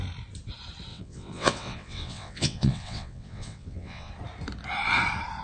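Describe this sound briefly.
Scattered soft clicks and taps of Play-Doh and a small plastic toy car being pressed and handled on a plastic box lid.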